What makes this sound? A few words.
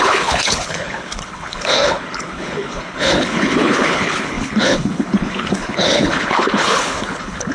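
water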